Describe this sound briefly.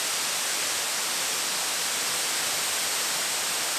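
Waterfall rushing.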